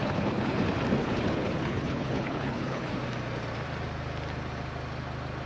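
Chevy Colorado ZR2 pickup truck driving: a rushing road and wind noise that eases off over the first few seconds, with a steady low engine drone coming through more clearly after about four seconds.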